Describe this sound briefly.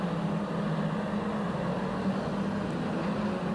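A pack of saloon stock cars racing, their engines blending into one steady drone with no single car standing out and no clear impacts.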